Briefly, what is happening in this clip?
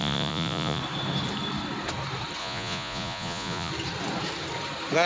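A motor vehicle's engine running close by over street noise.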